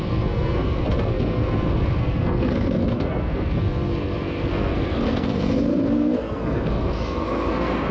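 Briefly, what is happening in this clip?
Motor vehicle engine running hard under heavy wind and road noise.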